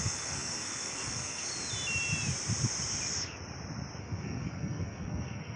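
Steady high-pitched insect drone, whose upper part drops out about three and a half seconds in. A short bird call steps down in pitch about two seconds in, over low wind rumble on the microphone.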